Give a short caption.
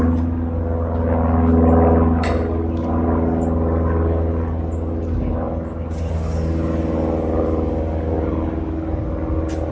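Engine and propeller of a small propeller airplane droning steadily as it flies overhead, a low hum with a steady pitched tone.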